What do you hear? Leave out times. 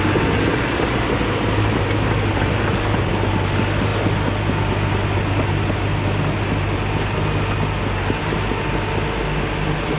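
Cat D5 crawler dozer's diesel engine running.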